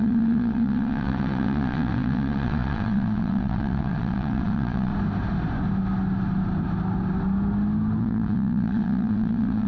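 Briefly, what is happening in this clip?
Hornet-class race car's four-cylinder engine running hard at racing speed, its note dipping and climbing back a few times as the car lifts and accelerates through the turns.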